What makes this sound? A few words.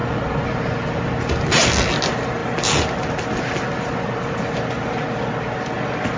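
rasp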